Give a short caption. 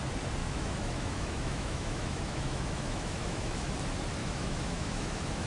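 Steady autumn rain ambience: an even, unbroken hiss of rain with no separate drops or other events. It is the cover sound for a subliminal affirmation track.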